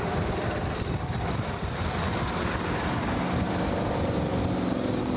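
Engine and road noise of a moving vehicle driving along a paved mountain road, a steady rumbling hiss; a faint steady low hum joins about halfway through.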